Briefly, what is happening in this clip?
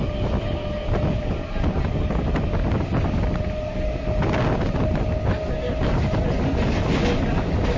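Suburban electric train running at speed, heard from inside the carriage: a loud steady rumble with a faint steady whine and a few clicks of the wheels over rail joints.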